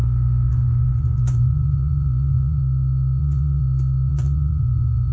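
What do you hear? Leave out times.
Nissan Leaf EM57 permanent-magnet drive motor spinning under inverter control, making a loud steady electric hum and whine, with a thin high whistle above it and a few light ticks.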